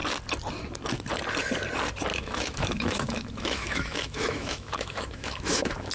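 Close-miked eating sounds: irregular wet mouth clicks and smacks from chewing fatty pork adobo, with fingers scraping food and rice on a plate.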